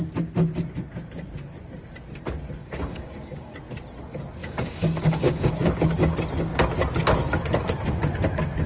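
Narrow-gauge steam locomotive working past at low speed, a quick regular beat of exhaust and running gear over a low steady hum. It gets louder from about five seconds in as the engine draws level, and falls away near the end.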